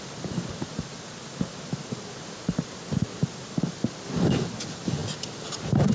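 Soft, irregular low thumps and handling noise while frosting is squeezed from a piping bag onto a cake, with the strongest thumps about halfway through and near the end.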